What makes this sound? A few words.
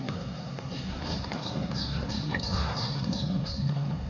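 bird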